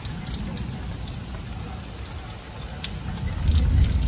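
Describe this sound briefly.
Rain falling steadily with a constant patter of drops.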